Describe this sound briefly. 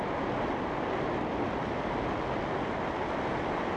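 Loud, steady wind noise on an action camera's microphone from the airflow of a tandem paraglider flight.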